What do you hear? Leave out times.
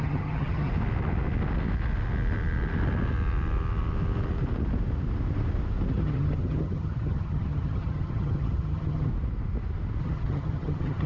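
Heavy wind buffeting on the microphone of a motorcycle at riding speed.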